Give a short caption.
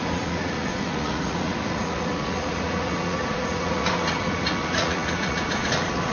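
TCM horizontal hydraulic baler running: a steady hum of its hydraulic power unit, with a few sharp knocks and clicks scattered through.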